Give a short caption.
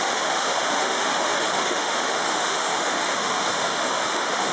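Mountain stream water rushing down a rocky cascade and small waterfall: a steady rush of water.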